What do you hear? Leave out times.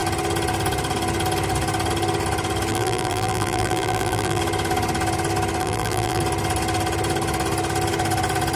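S&B Kentmatic Super 8 P-300 film projector running steadily: its motor, cooling fan and film transport make a constant mechanical hum with a few fixed tones.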